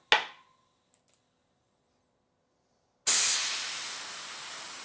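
Two sharp clicks, then about three seconds in a sudden loud hiss of air rushing out of a bicycle wheel's tyre, easing slightly. It sounds like a puncture, but the owner finds it was trapped air escaping, not a puncture.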